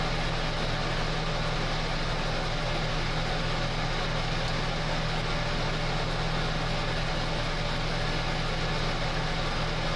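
A steady low hum with an even hiss, as from a fan or small motor running, unchanging throughout.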